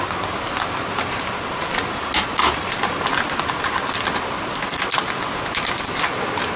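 Light clicks and rustles of tiny plastic toy flower pieces being handled in a small plastic bag, with two sharper taps about two seconds in and small flurries of clicks later.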